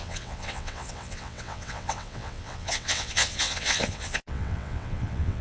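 Grey lop-eared rabbit crunching a raw green apple, a rapid run of crisp bites and chewing crunches that grows louder in the second half. About three-quarters of the way through, the crunching cuts off abruptly and a low rumble of handling noise follows.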